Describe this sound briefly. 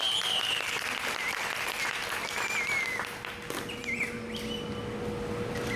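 High, bird-like whistled chirps that swoop up and down in short phrases.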